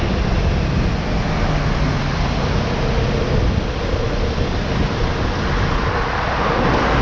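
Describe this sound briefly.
Enduro motorcycle engine running low and steady under a rumble of wind on the microphone.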